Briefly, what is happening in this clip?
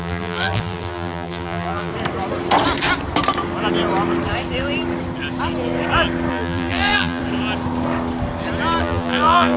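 Outdoor soccer-match ambience.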